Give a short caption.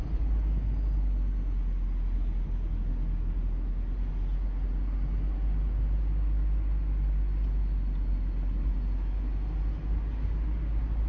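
Mazda MX-5 Miata's four-cylinder engine pulling at moderate revs, heard from the open cockpit with the top down over a heavy low rumble of road and wind.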